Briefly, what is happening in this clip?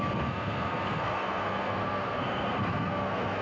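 Two DR V100 diesel-hydraulic locomotives working in multiple at the head of a tank-wagon freight train, their diesel engines running steadily.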